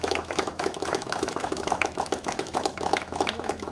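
A small crowd clapping: a dense, irregular patter of handclaps.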